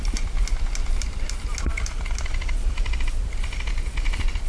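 Airsoft rifles firing: scattered single shots in the first two seconds, then two rapid full-auto bursts in the second half, over a steady low wind rumble on the microphone.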